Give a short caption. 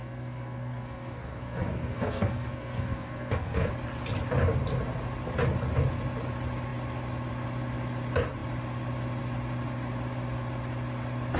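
Mack LR rear-loader garbage truck's diesel engine idling steadily.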